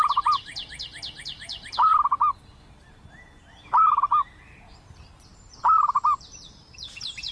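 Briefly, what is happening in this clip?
Zebra dove calling.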